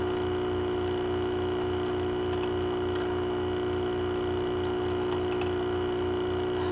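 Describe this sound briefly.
Steady electrical hum made of several fixed tones.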